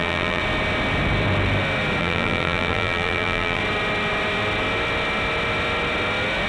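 450-class RC helicopter's motor and rotor whine, heard close up from on board over a rush of air. The whine's pitch sags for several seconds as it is thrown through manoeuvres and comes back up near the end.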